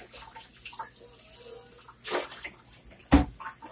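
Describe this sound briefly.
Kitchenware being handled while a metal strainer is fetched from the dish rack: light scattered clinks and rustles.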